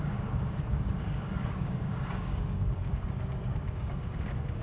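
Steady low rumble of a car driving at speed, engine and road noise heard from inside the cabin.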